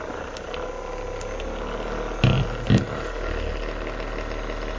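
ADDSFIT percussive massage gun running with a steady motor hum, with two short thumps about two and a half and three seconds in.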